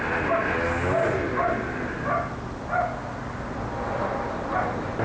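A dog barking: a string of short barks spaced under a second apart, thinning out after about three seconds.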